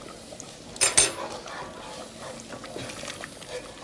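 Two quick clinks of a metal utensil against a stainless steel saucepan about half a second in, then only faint low kitchen noise.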